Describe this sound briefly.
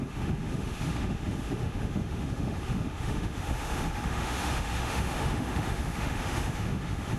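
Caterpillar D5K2 XL crawler dozer's four-cylinder diesel engine running steadily under load while it pushes dirt, with its steel tracks clanking.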